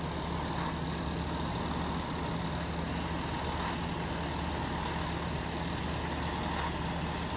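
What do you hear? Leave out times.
A fire truck's diesel engine running with a steady low drone.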